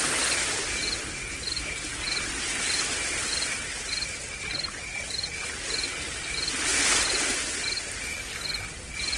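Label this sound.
insects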